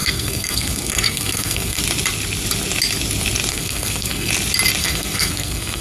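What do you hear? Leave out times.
Green beans sizzling in hot oil in a nonstick frying pan as they are stir-fried, with a spatula clicking and scraping against the pan.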